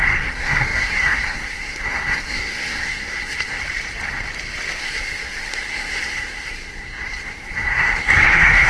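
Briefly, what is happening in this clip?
Water and wind rushing over a GoPro in its housing mounted on a speed windsurfer's rig as the board planes.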